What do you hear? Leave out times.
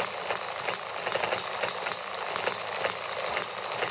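Small horizontal model hit-and-miss gasoline engine running, its governor making it fire in sharp pops at uneven intervals over a rapid mechanical clicking.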